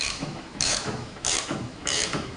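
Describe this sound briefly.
Hand ratchet clicking as it tightens a nut on the front suspension's upper control arm ball joint.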